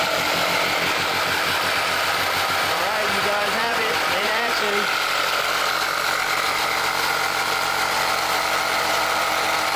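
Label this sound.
jigsaw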